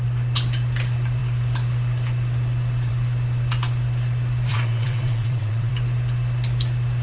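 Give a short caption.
Scissors cutting thin aluminum soda-can sheet.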